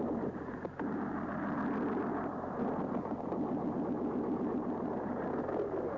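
Shortwave radio reception: loud, rough static and hiss with faint whistling tones that slide in pitch, dull with no treble, dipping briefly about half a second in.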